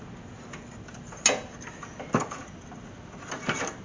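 Scattered sharp knocks and clinks of tools and steel transmission lines being handled during hand work under a car. The loudest comes about one and a half seconds in, another follows about a second later, and a short cluster comes near the end.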